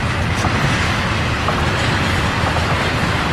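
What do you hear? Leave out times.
Double-stack intermodal freight train's well cars rolling past, a steady, loud noise of steel wheels running on the rails.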